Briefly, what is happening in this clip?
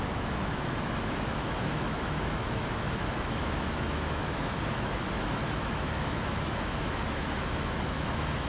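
Steady rumble of idling engines and traffic: a low engine hum under an even wash of noise.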